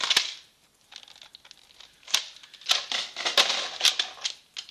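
Hard plastic clicks and rattles from handling a Nerf Modulus Recon Mk II blaster and a Rapid Strike 18-round magazine that will not lock into its magazine well. Two sharp clicks open it, then a busy run of clicking and rattling starts about two seconds in.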